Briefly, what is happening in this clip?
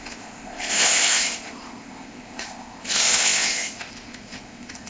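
Manual chain hoist being hauled by hand while it holds a truck engine being lowered into place.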